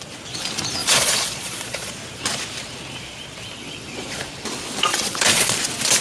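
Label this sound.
rustling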